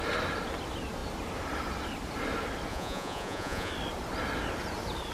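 Outdoor ambience: scattered short bird chirps over a steady low rumble, with a brief rush of noise near the end.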